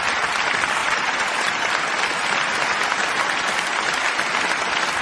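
Large audience applauding, with steady, dense clapping.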